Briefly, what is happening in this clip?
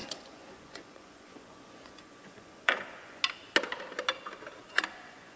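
Factory metal coolant pipes clinking and knocking against the engine bay as they are worked up and out by hand. A few light clicks come first.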